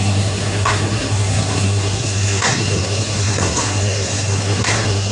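A long metal ladle stirring thick curry gravy in a large stainless-steel pot, the gravy squelching, with about five sharp metal knocks against the pot every second or so. A steady low hum runs underneath.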